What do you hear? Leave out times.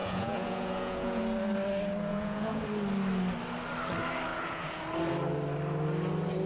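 Sports car engines on track at high revs, the pitch climbing under acceleration and dropping back through gear changes and downshifts, over and over.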